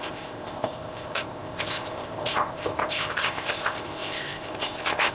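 A picture book being opened and its pages turned by hand: a string of short paper rustles and soft knocks, starting about one and a half seconds in, over a faint steady hum.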